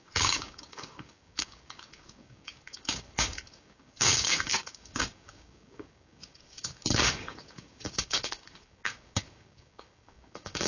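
Adhesive tape being peeled and torn off a package in short, separate rips, one every second or so.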